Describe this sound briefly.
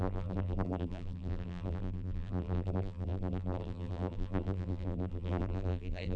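Wind buffeting the microphone, a steady low rumble throughout, over water sloshing and splashing around legs wading through shallow sea.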